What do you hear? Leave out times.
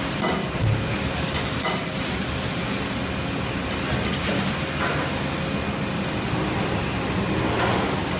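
Sharp metallic clicks and knocks, single ones and quick runs of four or five, as steel glazing strips are handled and fitted over the glass of a steel window frame, over a steady background hiss.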